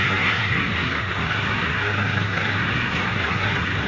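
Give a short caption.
ATV (quad bike) engine running steadily, an even mechanical hum with no change in pace.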